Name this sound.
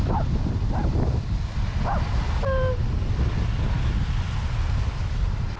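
dog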